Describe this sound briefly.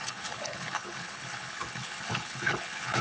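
Metal spoon scraping and knocking against a steel pan while crab pieces are stirred: faint scattered clicks.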